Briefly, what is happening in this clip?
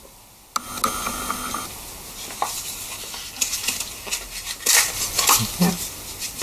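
Hands handling a small camera box and unfolding a folded paper instruction leaflet: faint, irregular paper rustling and crinkling with scattered light clicks and taps.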